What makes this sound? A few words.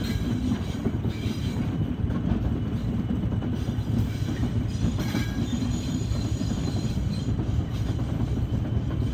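diesel locomotive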